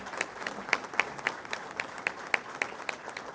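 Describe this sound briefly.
Audience applauding.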